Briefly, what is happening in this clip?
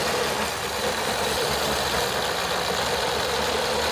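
Battery-powered RC toy Ferrari running, its small electric motor and gears whirring steadily as the wheels spin on concrete.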